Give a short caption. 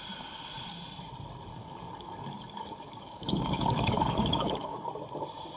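Scuba diver breathing through a regulator underwater: a hiss on each inhale.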